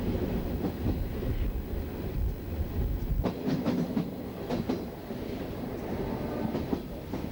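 Passenger train carriage running along the tracks, heard from inside the car: a steady low rumble, with a few sharp clickety-clack knocks of the wheels over rail joints about halfway through.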